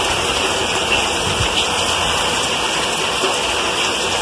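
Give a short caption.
Heavy rain falling steadily on vegetation and open ground, a dense even hiss.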